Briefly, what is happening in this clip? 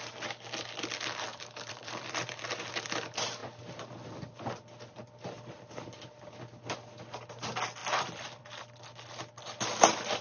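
Packaging being handled, crinkling and tearing in a long run of irregular sharp rustles.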